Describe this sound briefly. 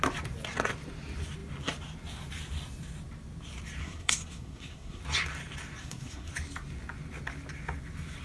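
Sticker book sheets being flipped and handled: soft paper rustles and a few light taps and clicks, over a faint steady low hum.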